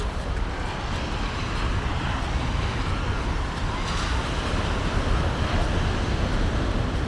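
Steady outdoor rumble, deep and even, from wind, surf and distant traffic, with faint regular footsteps of someone walking on pavement.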